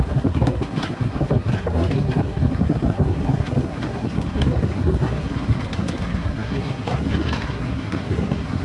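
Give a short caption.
Mini excavator's diesel engine working under hydraulic load, with knocks and clatter as concrete blocks drop from its bucket into a mini dumper's skip.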